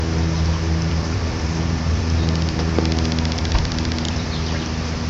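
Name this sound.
hum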